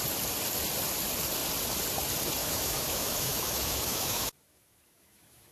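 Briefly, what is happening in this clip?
Shallow river water running over rocks and small riffles, a steady rushing.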